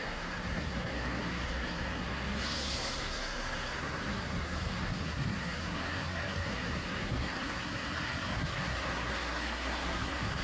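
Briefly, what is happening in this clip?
Volvo FMX 460's 13-litre straight-six diesel idling steadily.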